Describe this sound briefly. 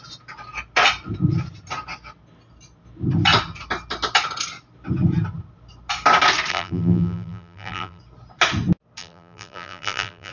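Small gold bangles clinking and rattling against one another as they are handled, in short irregular bursts of clicks with dull knocks from fingers and handling.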